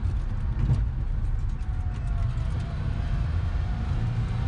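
1994 Suzuki Carry kei truck's engine running steadily with low road rumble, heard from inside its small cab as it rolls slowly.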